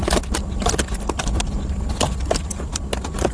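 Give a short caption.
Typing on a computer keyboard: a run of irregular key clicks.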